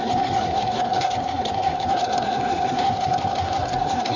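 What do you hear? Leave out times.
Brother HC1850 computerized sewing machine stitching at full speed.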